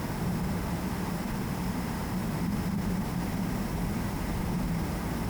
Roche Merveilleuse, Réunion - Calme de la forêt sans le tourisme héliporté (matin)
Les oiseaux ont encore l'habitude de ne pas être actifs aux horaires habituellement occupé par les hélicoptères.